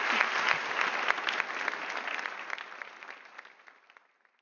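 Audience applauding, a dense patter of many hands clapping that fades away over the last couple of seconds.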